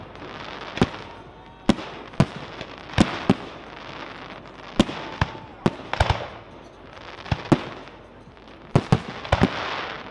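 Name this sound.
fireworks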